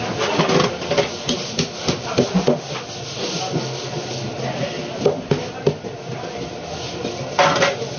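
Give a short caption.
Large knife cutting the head off a big red grouper on a plastic cutting board: irregular sharp knocks and cracks as the blade strikes bone and board.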